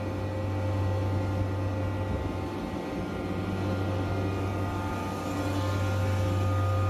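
York screw chiller with a variable-speed drive running: a steady low hum with several steady tones above it.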